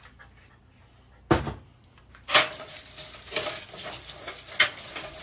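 A glass oil bottle is set down on the counter with a single knock about one and a half seconds in. From just before the middle, aluminium foil lining a baking sheet crinkles and crackles as a hand spreads olive oil over it.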